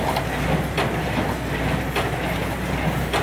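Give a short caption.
New Holland 377 small square baler running, packing straw into bales, with a steady run of clatter and repeated knocks from its mechanism over the steady hum of the tractor engine driving it.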